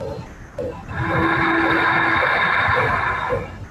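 A long audible breath drawn through the throat, ujjayi ('ocean') breathing, starting about a second in and lasting about two and a half seconds.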